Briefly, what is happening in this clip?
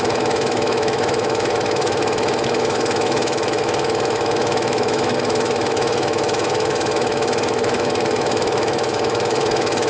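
Cine film projector running steadily: an even mechanical whirr with a constant hum.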